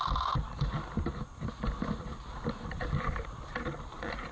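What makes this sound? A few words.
airsoft gun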